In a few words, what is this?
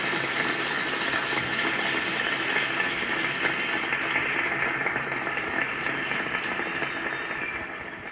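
applause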